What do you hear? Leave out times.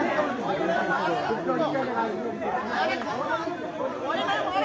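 A crowd of onlookers talking and calling out over one another in a continuous hubbub of voices.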